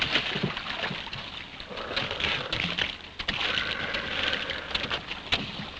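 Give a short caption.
Water splashing and spraying from a bilge pump's hose as the boat is pumped out, with scattered knocks and clatter.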